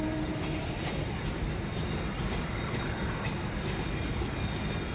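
Loaded freight train wagons rolling past: a steady heavy rumble with wheels clicking over rail joints and a faint high wheel squeal. A low held tone, likely the tail of the locomotive's horn, stops about half a second in.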